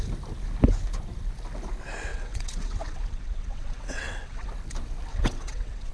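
Wind buffeting the microphone as a steady low rumble, with a few sharp knocks and two short rustling sounds.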